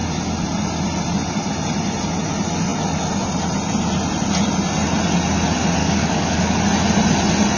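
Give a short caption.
Kartar 4000 combine harvester running under load as it cuts and threshes a mustard crop: a steady, dense engine and machinery drone.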